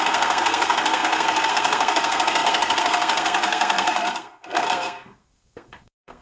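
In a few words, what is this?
sewing machine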